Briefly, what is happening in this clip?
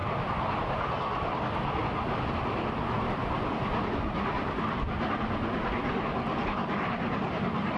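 Steam train running along the line, a steady rumble of the locomotive and the wheels on the rails.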